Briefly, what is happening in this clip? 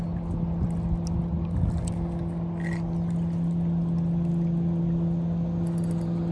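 Boat motor running with a steady low hum, over a low rumble of water and wind.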